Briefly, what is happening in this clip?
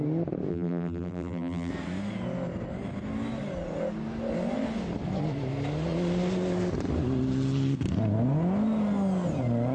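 Rally car engines being driven hard, the pitch climbing and dropping again and again with the revs and gear changes.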